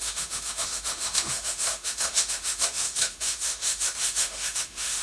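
Sandpaper rubbed back and forth by hand against the bare wood walls of an electric guitar body's control cavity, smoothing them out. Quick, even scratching strokes, about five a second, that stop just before the end.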